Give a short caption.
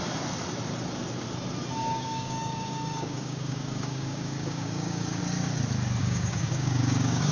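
Electric multiple-unit commuter train running over the tracks and points of a rail yard, a steady rumble.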